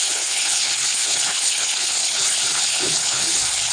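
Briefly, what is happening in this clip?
Chopped tomatoes and browned onions sizzling steadily in hot oil in a kadhai, stirred with a metal spoon that scrapes and knocks against the pan now and then.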